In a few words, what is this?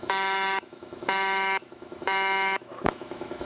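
TIG welding arc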